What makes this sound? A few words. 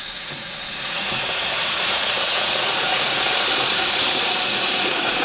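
water tap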